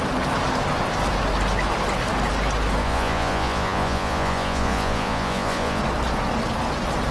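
Light rain falling steadily: an even hiss of rainfall with many small scattered drop ticks.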